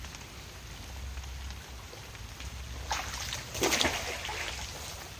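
Magnet fishing rope rustling and swishing as it is swung and thrown out over the water, with a short noisy rush a little past the middle.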